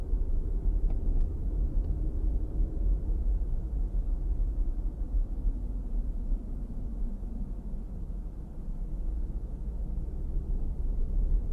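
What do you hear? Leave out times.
Car driving along a country road, heard from inside the cabin: steady engine and tyre rumble.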